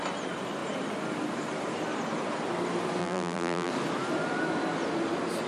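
Steady outdoor road-traffic noise, an even rush with no clear single event.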